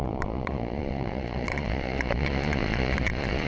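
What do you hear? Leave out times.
Brown floodwater pouring over a low weir into a pool: a heavy, steady rush of water.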